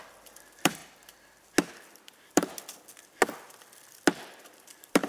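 A Tops Knives Bushcrafter Kukri 7.0 chopping into a solid downed log: seven sharp strikes at an even pace, a little over one a second.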